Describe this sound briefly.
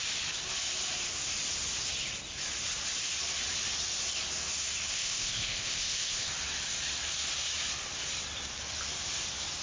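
Backpack sprayer's wand nozzle hissing as it mists liquid onto apple trees.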